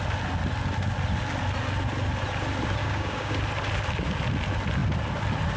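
Wind buffeting the microphone as the camera moves: a low, unsteady rumble.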